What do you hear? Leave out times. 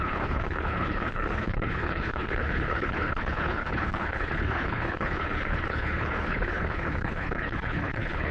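Engine and road noise of a vehicle driving in city traffic, loud and steady, recorded from aboard the moving vehicle.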